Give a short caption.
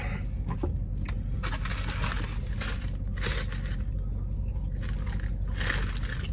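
Paper food wrapping rustling and crinkling in irregular bursts as fast food is handled, over a steady low hum.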